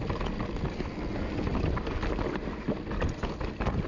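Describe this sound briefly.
Mountain bike riding down a dirt forest trail: a steady rumble of tyres rolling over dirt and wind on the camera microphone, with the bike rattling and sharp knocks now and then as it hits bumps.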